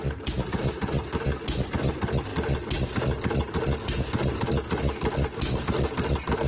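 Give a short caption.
Scale-model Fuller & Johnson hit-and-miss gas engine running. Its moving parts make a fast, light clatter throughout.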